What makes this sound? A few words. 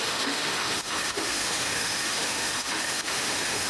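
factory machinery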